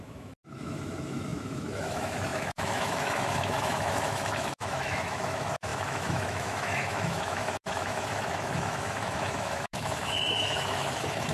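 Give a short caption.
Mushroom curry cooking in a stainless steel pan: first stirring and sizzling.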